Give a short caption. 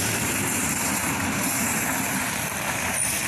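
Gillig low-floor city bus approaching and pulling up.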